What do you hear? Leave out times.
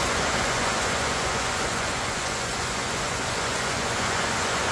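Steady summer rain falling on pecan trees and grass, an even hiss throughout.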